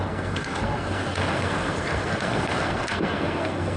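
Ice hockey play in an arena: sharp clacks of sticks on the puck and ice, loudest about one and a half seconds in and again just after three seconds, over a steady murmur of the crowd.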